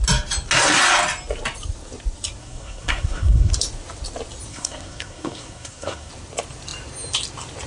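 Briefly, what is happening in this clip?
Close-up eating sounds from a shared fish-curry meal: wet chewing and lip smacks, with scattered light clicks of a spoon against a metal tray.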